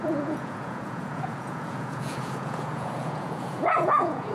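A dog barks twice in quick succession near the end, with a fainter short bark or yip about a quarter second in.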